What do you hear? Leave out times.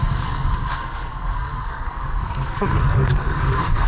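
Shallow sea water sloshing and lapping right around the microphone, with wind rumble on it.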